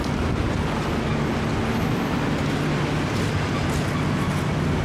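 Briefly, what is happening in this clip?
Steady rumble of road traffic, with a few faint clicks of footsteps on shingle.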